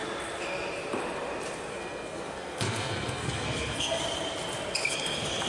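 Table tennis ball clicking off paddles and the table during a fast doubles rally, over the murmur of voices in a large hall.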